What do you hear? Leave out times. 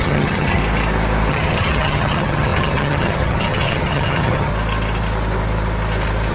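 A tractor engine runs steadily, driving a Mahindra Super Seeder working through rice stubble.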